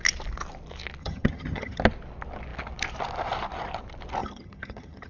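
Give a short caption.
Close-miked eating sounds of biting into and chewing a McDonald's bacon Quarter Pounder.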